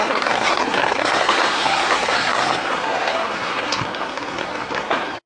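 A steady, rain-like hiss with scattered light ticks and crackles, growing slowly fainter and cutting off suddenly near the end.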